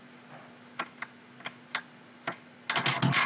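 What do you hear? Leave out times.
Irregular, scattered clicks of a computer keyboard.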